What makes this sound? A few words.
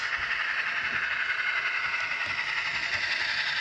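model locomotive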